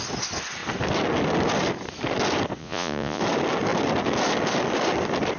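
Wind buffeting the microphone: a loud, rough rushing noise that builds about half a second in, with two brief lulls a little past the middle.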